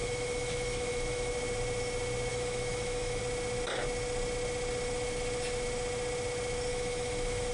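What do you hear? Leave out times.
Electric potter's wheel motor humming steadily while the wheel spins.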